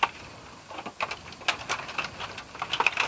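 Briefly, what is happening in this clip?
Dry branches and twigs cracking and snapping in a rapid, irregular run of sharp clicks as someone clambers over a pile of cut branches.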